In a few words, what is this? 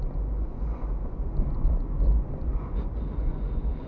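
car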